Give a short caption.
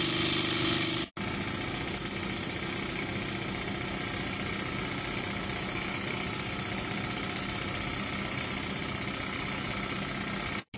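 Mamod Centurion toy steam traction engine running on live steam: a steady hiss for the first part.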